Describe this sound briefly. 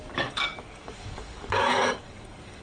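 A ladle and dishes knocking and clinking against a clay pot as soaked rice is stirred into lamb broth: a handful of separate clatters.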